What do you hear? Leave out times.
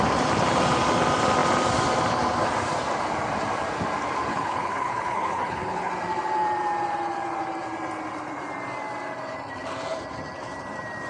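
Electric dirt bike's motor and drivetrain whining in several tones that slowly fall in pitch as the bike slows, over a haze of wind and tyre noise.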